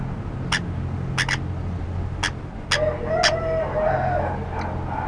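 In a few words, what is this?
parrot chick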